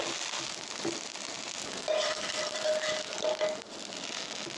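Minari and squid pancakes frying in cooking oil in a nonstick pan: a steady sizzle full of small crackles, which drops quieter near the end.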